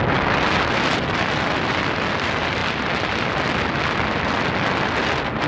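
Steady rushing wind noise on the microphone of a vehicle moving along a road.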